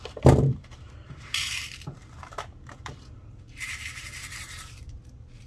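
A plastic packet of small glass flat-back rhinestones being handled and emptied: a sharp thump about half a second in, then two rustling, crinkling bursts as the packet is torn open and the stones are tipped into a clear plastic tray.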